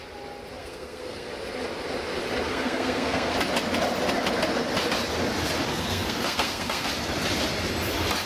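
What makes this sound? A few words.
freight train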